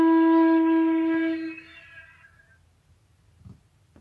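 Transverse flute holding one steady low closing note that fades out under two seconds in, ending the tune; a faint tap follows near the end.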